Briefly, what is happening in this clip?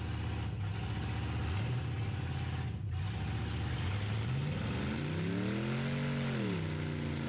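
Pickup truck engine held at high revs under load while pushing nose to nose against another truck.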